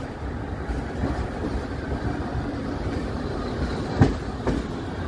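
Passenger train rolling slowly into a station: a steady low rumble of the wheels on the track, with two sharp clacks from the wheels near the end, the first the loudest.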